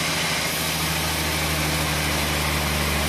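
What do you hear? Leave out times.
An engine idling steadily, heard across several spliced shots.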